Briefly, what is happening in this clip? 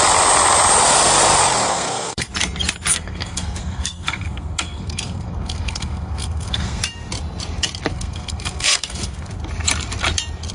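Power saw running steadily as it cuts through a water-filled PVC pipe flush at the check valve.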